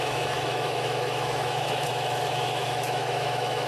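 Creality CR-10 3D printer's cooling fans running with a steady hum and a faint higher whine.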